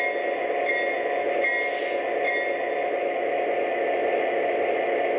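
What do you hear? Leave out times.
Sound system of an Atlas O F7 model diesel: the prime-mover sound runs steadily throughout.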